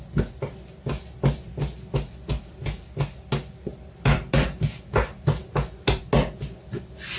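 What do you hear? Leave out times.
Hands patting and turning a ball of cheese scone dough on a floured worktop.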